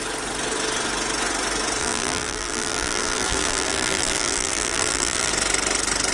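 Film projector running: a steady, fast mechanical clatter over a low hum.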